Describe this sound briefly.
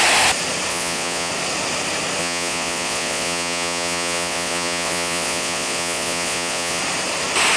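Homemade gas turbine jet engine running at full power.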